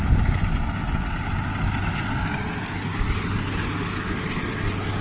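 Combine harvester running with a steady engine drone.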